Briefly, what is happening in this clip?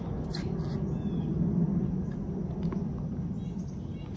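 Outdoor ambience.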